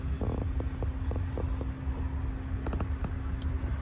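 A dozen or so light, scattered clicks and taps over a steady low rumble, with a faint hum running through most of it.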